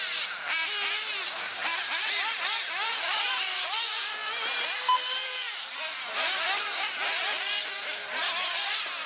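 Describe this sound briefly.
Several 1/8-scale off-road RC buggy engines running, their high-pitched notes overlapping and rising and falling as they rev and back off around the track.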